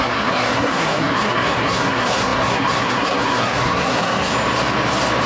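Flat bristle brush dragging oil paint across fabric in repeated strokes, a faint scratchy rubbing, over a steady hiss with a faint hum.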